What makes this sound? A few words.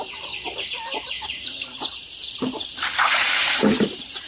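chicken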